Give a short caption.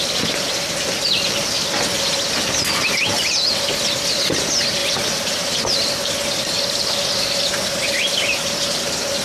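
Outdoor ambience of small birds chirping on and off, over a steady faint hum and a few soft knocks.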